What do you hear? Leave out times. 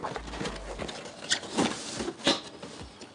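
Cardboard lens boxes and plastic packaging being handled: scattered taps, rustles and soft low bumps.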